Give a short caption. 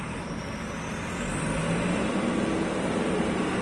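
A vehicle engine running.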